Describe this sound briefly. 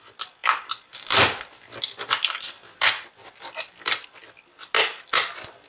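Irregular small clicks, cracks and scraping from a laptop display panel being pried away from a back cover stuck on with epoxy glue.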